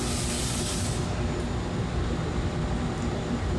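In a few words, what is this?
microphone hiss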